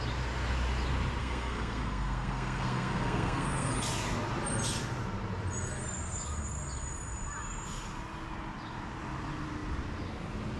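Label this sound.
traffic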